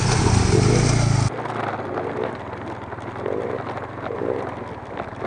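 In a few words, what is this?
motorcycle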